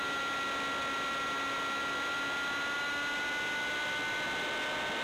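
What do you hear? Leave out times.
ASP single-cylinder glow-plug model aircraft engine running at high revs, recorded right behind the cylinder head: a loud, high-pitched steady whine over a rushing noise.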